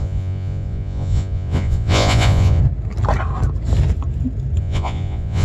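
A dog's mouth close to the microphone, chewing and crunching: a few scattered short crunches over a low rumble.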